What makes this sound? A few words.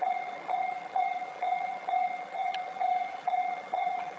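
crossing alarm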